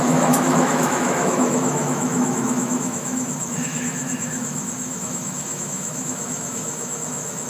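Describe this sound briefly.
Crickets trilling steadily: one constant high-pitched chirring.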